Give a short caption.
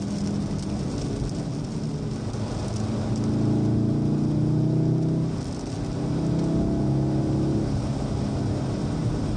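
Inside the cabin of a 2014 VW Golf VII R at speed on a soaking wet track: the turbocharged four-cylinder engine pulls hard.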